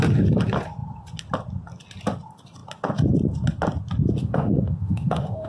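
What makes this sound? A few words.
jump rope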